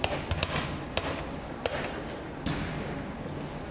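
Volleyballs being struck and bouncing on the courts of a large hall: irregular sharp smacks every half second or so, echoing over a steady crowd-and-hall din.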